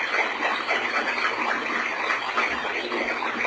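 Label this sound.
applause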